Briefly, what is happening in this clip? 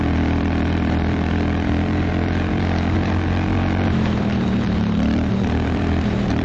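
Vintage garden tractor's small engine running under load as it drives across snow.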